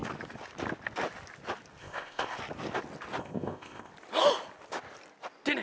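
Footsteps crunching on a dry dirt and gravel trail, an uneven run of steps throughout. A single brief, louder noise stands out about four and a half seconds in.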